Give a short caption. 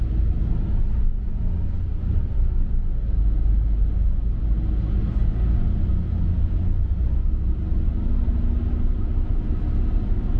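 City bus running with a steady low rumble, heard from inside.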